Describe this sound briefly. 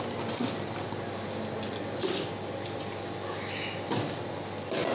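Plastic food packets and tubs handled on refrigerator shelves: wrappers crinkling, with scattered light knocks and clicks as containers are picked up and set down.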